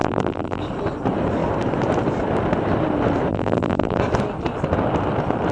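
Steady rushing noise inside a moving cable-car cabin, crowded with many small crackles and pops throughout.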